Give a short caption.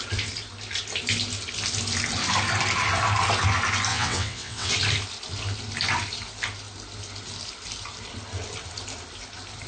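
Water pouring from a handheld shower head onto a sneaker held under the stream, a steady splashing rush that swells louder several times as the shoe is turned and rubbed under the water.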